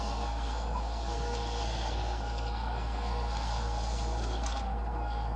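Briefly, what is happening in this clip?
Diesel drive engine of a Heuss short-bar T-bar ski lift running steadily, a low rumble with a steady whine.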